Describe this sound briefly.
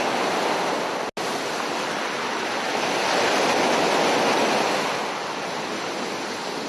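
Ocean surf: waves breaking and washing up the beach.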